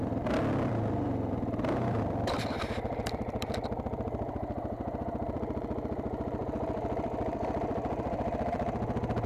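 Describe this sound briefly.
Freshly rebuilt Suzuki DR-Z400's single-cylinder four-stroke engine running as the bike is ridden, its pitch rising and falling.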